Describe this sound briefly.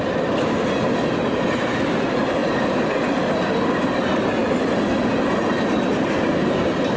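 Empty coal cars of a freight train rolling past close by: a steady, loud rumble of steel wheels on rail with clickety-clack over the joints.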